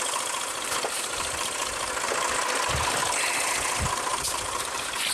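Old forklift's engine running steadily as it holds and tilts a log forward, with a couple of dull thumps about three and four seconds in.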